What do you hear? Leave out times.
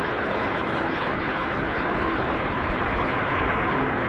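Four Rolls-Royce Trent 900 turbofans of a Qantas Airbus A380 running at high power as the jet rolls down the runway on its takeoff run.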